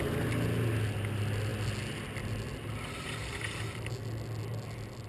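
Wind buffeting a handlebar-mounted camera and tyres rolling on pavement as a bicycle rides along, with a low hum that fades out over the first two seconds.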